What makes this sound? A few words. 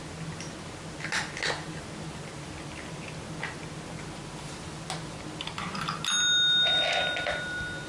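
call bell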